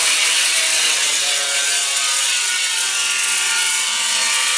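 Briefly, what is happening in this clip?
Angle grinder with a cutoff wheel cutting through old sheet-steel body panel, a steady loud hiss and whine. The whine sags and recovers as the wheel is pushed along the cut, with five short dips in level where the wheel eases off the steel.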